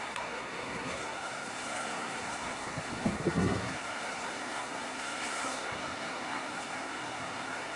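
Steady outdoor background noise with a faint, even high whine running through it. A single sharp click comes about half a second in, and a brief low rumble comes around the middle.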